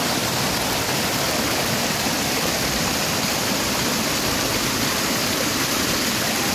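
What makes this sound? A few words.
waterfall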